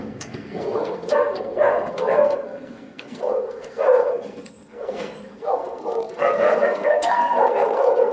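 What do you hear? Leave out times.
Shelter dogs barking in short, repeated barks.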